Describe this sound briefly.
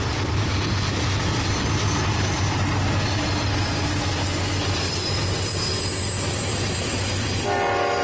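Norfolk Southern intermodal freight train passing.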